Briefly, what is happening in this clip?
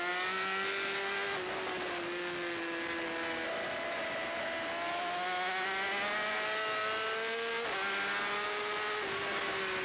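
Onboard sound of a racing superbike's engine at race pace. Its note climbs and falls in pitch over and over as the bike accelerates out of corners and slows into them, with short steps in the note between.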